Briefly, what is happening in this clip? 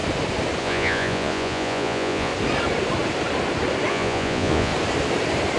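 Surf breaking on a sandy beach: a steady rush of waves washing in, with a few faint short cries now and then.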